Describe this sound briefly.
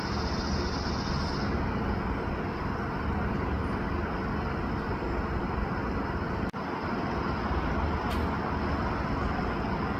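Steady outdoor background rumble and hiss with no distinct event, heaviest in the low end.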